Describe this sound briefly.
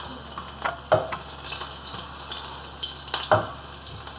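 Chopped ingredients frying in a saucepan, a steady sizzle under repeated sharp clinks and scrapes of a metal spoon stirring against the pan.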